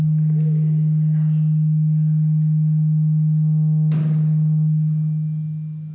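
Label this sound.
tone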